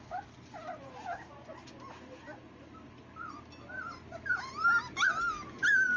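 Several three-week-old puppies whining and yelping, short high overlapping cries rising and falling in pitch, getting louder and longer about two-thirds of the way through.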